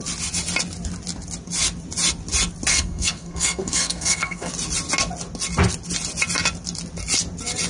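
Hand wire brush scrubbing rust off the steel pad-clip seats of a front brake caliper bracket, in quick, irregular scratchy strokes.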